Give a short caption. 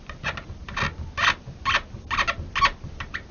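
A sharp click.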